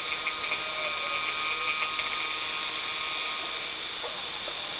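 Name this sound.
milling machine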